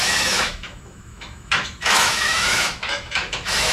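Hands and tools working parts under a vehicle's front bumper, making three bursts of rasping, scraping noise, the middle one the longest.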